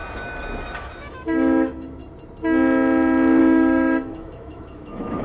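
Diesel switcher locomotive's air horn sounding a multi-note chord: a short blast about one and a half seconds in, then a longer blast of about a second and a half. A broad, louder noise builds near the end.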